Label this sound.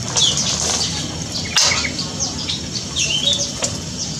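birds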